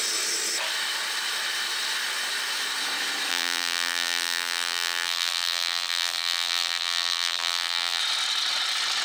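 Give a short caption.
Model jaw crusher and its conveyor belt's small electric motor running steadily, a mechanical whirr with the rasping grind of rock being crushed.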